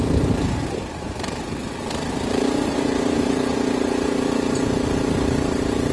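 Small single-cylinder gas engine on an irrigation wheel line mover running steadily; it drives the hydraulic pump that powers the wheel line's hydraulic drive motors. Its sound drops about half a second in and comes back up about two and a half seconds in. Near the end a short tone rises and falls over it.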